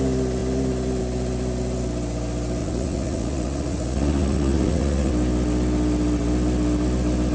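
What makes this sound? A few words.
motorcycle engine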